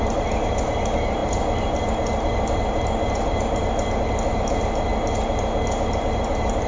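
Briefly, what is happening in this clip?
Class 59 diesel locomotive's two-stroke EMD V16 engine rumbling steadily as it approaches slowly, with a quick run of light high ticks over it.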